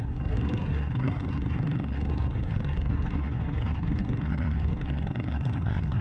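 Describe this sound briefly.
A small boat's motor running steadily with the boat underway.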